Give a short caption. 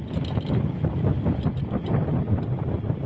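Wind buffeting the microphone of a moving rider, a loud steady low rumble with fast flutter and no clear engine tone.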